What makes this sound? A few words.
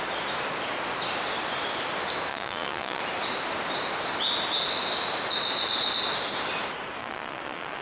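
songbird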